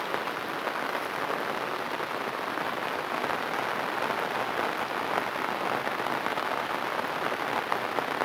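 Heavy rain falling steadily onto floodwater, a dense, even hiss of drops on the water's surface.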